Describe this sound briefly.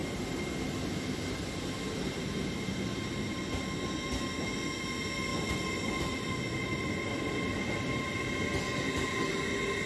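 LNER Class 801 Azuma electric train moving along the platform.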